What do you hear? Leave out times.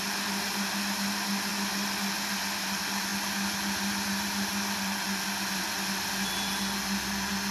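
Concrete road-paving machine with poker vibrators running steadily.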